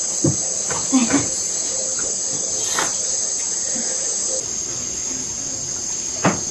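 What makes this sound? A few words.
insects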